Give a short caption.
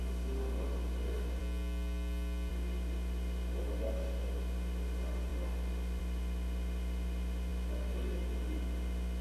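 Loud steady electrical mains hum with a ladder of overtones.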